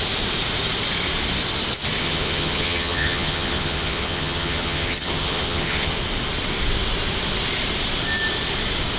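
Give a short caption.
Tropical forest ambience: a steady high-pitched insect drone.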